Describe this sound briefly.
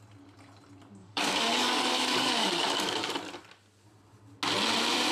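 Philips countertop blender blending mango with water and sugar, switched on and off in four short runs. Each run is a steady motor whine that winds down with a falling hum when it stops.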